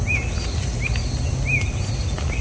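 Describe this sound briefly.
Garden ambience.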